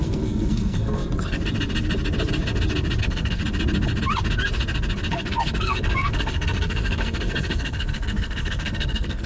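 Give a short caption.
Mother dog panting steadily through her open mouth.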